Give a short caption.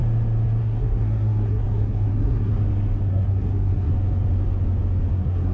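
1973 VW SP2's air-cooled flat-four, running on dual 40 carburettors through a stainless exhaust, heard from inside the cabin while driving.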